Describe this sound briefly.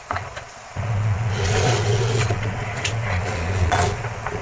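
DIY camera slider's carriage pushed by hand along its steel guide rods, making a rubbing, scraping sound with a few sharp knocks along the way, as the slide is checked for resistance.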